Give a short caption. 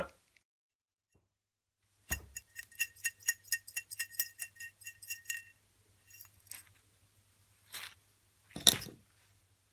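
Rusty metal parts of an old kerosene lamp handled on a wooden workbench: several sharp knocks as pieces are set down or moved.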